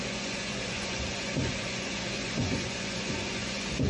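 Diced pork chops frying in oil in a pan: a steady sizzling hiss, with three soft knocks.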